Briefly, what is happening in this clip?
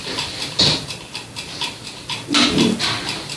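Mechanical egg timer ticking steadily as it counts down the ten minutes of a face mask.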